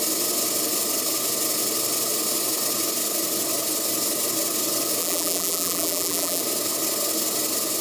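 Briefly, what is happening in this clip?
Stuart Turner twin launch model steam engine running steadily on live steam, a continuous hiss of steam along with the engine's running noise.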